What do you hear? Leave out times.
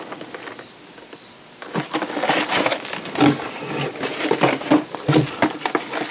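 Boxed model-train cars being handled in a cardboard shipping carton: after a short quiet spell, a run of light, irregular taps, knocks and rustling as one box is set down and another lifted out.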